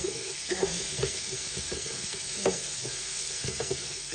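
Wooden spatula stirring shallots, lemongrass and garlic frying in a large aluminium stockpot: a steady sizzle with irregular knocks and scrapes of the spatula against the pot.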